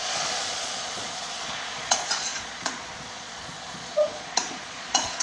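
Green chickpea leaves frying with a steady sizzle in a kadhai while being stirred. A metal spatula scrapes and clinks against the pan several times in the second half.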